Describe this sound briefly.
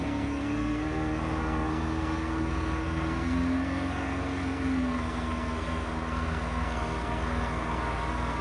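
Mercury outboard motor running steadily at low speed as the boat gets underway.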